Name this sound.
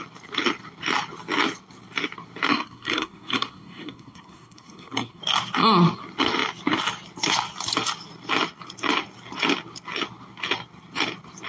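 chewing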